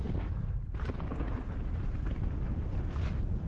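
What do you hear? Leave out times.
Wind buffeting a helmet-mounted camera's microphone at riding speed, with a steady stream of knocks and rattles from a downhill mountain bike running over rough, muddy ground.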